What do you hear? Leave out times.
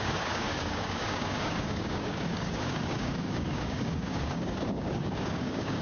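Heavy rain pouring down steadily during a thunderstorm, an even, unbroken hiss.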